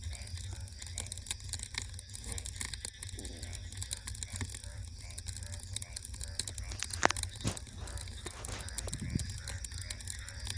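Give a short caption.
Wood fire crackling: a dense run of small sharp pops and snaps over a steady low rumble.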